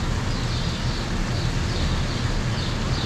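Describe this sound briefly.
Birds calling over and over in short high calls, over a steady low rumble.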